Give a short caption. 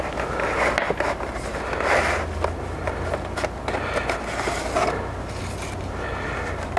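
Clear plastic clamshell being slid out of a printed cardboard box: plastic and card rubbing and scraping, broken by several sharp clicks of the plastic.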